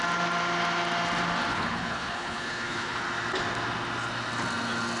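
2500 t hydraulic open-die forging press and its 8 t manipulator running: a steady machine hum with several held tones that change pitch a couple of times, and one sharp metallic knock about three and a half seconds in.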